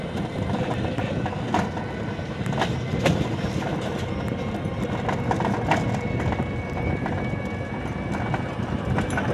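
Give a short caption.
Ride in a motorised auto-rickshaw: a steady road rumble and rattle with a motor whine that drifts slowly in pitch.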